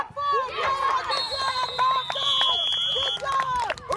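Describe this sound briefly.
Sideline spectators shouting and cheering in quick repeated yells as a player runs for a touchdown.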